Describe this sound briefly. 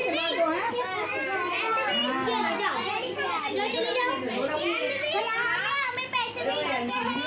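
Many children talking and calling out at once, their high voices overlapping into a continuous chatter.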